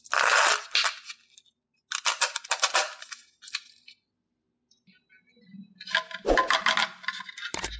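Small hard-coated candies clicking and rattling as they are tipped between a palm and a thin plastic surprise-egg cup, in several short clusters of clicks, with handling of the plastic cup.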